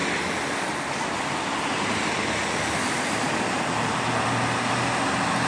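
Articulated lorry with a MAN tractor unit driving slowly round a roundabout, its diesel engine running under steady road noise. It grows a little louder near the end as it comes closer.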